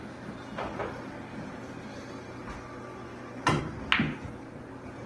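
Pool shot: the cue tip strikes the cue ball about three seconds in, and the cue ball clicks against an object ball half a second later. A heavier knock with a short ringing tail follows near the end as a ball meets the table.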